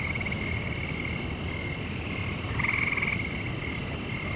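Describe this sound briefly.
Night chorus of frogs and insects.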